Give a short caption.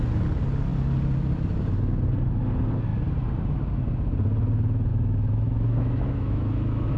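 Motor vehicle engine running steadily under way.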